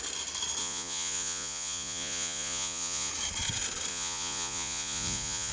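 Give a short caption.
Garden-scale model of an Achenseebahn rack steam locomotive running along the track, a steady hiss over a low hum.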